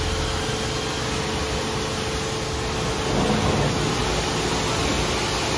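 Istobal M'Start rollover car wash machine running: a steady hiss of water and machinery with a low hum and a faint steady tone.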